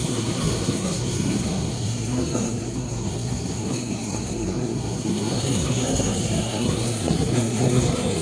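Handheld butane blow torch running with a steady rushing hiss while singeing the skin of a whole raw chicken, a little louder near the end.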